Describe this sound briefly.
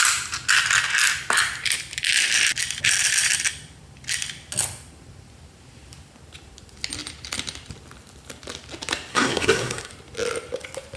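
Hands handling small plastic toys, containers and packaging over glass dishes of slime.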